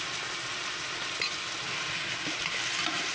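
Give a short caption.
Turnip pieces frying in oil and spice paste in an aluminium pot, a steady sizzle, with a metal spatula clinking and scraping against the pot as they are stirred.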